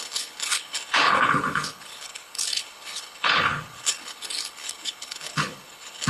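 Corn cobs and a wooden paddle knocking and clattering in a large pot of boiling water, in four sudden strokes. The first, about half a second in, is the loudest.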